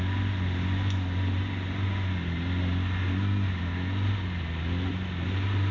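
Engine of an off-road 4x4 running steadily, a loud low drone whose pitch rises and falls slightly.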